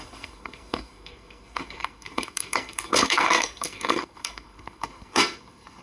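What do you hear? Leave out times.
Cardboard toy box and its plastic blister tray being handled: crinkling and rustling.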